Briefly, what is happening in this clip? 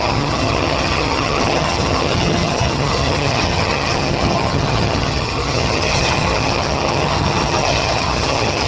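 A WAP-7 electric locomotive passes close by on the adjacent track with its horn sounding.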